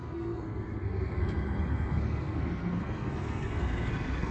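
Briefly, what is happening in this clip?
Cars pulling away one after another, engines revving up through the gears and passing by. There are several rising runs, each broken by gear changes.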